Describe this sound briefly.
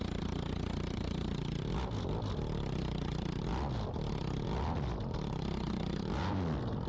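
BMW R1250GS Adventure's boxer-twin engine running through a straight pipe, with the muffler removed and only the open link pipe and its exhaust flapper valve left. A few faint clicks come first.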